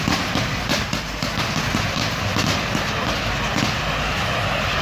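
Low-noise display fireworks: irregular sharp cracks and pops, several a second, for about four seconds, giving way to a steady hissing spray from a ground fountain.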